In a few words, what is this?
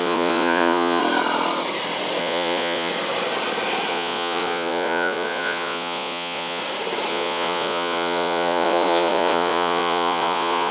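road traffic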